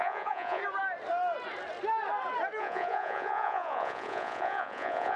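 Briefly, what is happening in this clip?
A crowd of many voices calling out and talking over one another, continuous and fairly loud, with no single voice standing clear.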